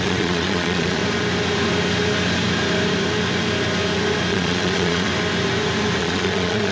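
Ship's engine-room machinery running, a loud steady drone with a constant low hum, among it the heavy fuel oil purifier and its pumps in operation.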